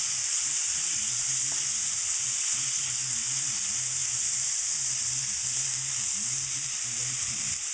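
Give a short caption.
Diced chicken sizzling steadily in smoking-hot oil in a wok while being stirred around the pan.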